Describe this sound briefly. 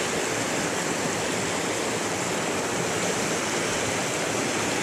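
River water rushing over rocky rapids, a steady wash.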